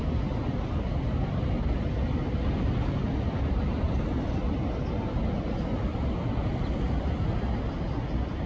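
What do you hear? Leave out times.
Steady low rumble of background noise, like distant traffic or engines, with a faint steady hum through it; no duck calls stand out.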